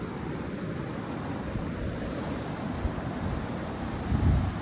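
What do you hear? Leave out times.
Rushing mountain stream, a steady hiss of water.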